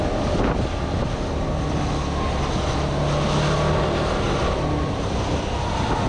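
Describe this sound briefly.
Motor scooter's small engine running while it is ridden, its pitch rising and falling with the throttle, with wind rushing over the microphone.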